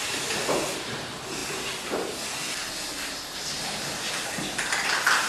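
Aerosol spray-paint can hissing as paint is sprayed onto a wooden birdhouse.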